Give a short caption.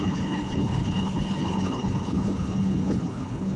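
Electric metro train passing close by: wheel-on-rail rumble and clatter under the whine of its traction motors. The whine sags slightly in pitch.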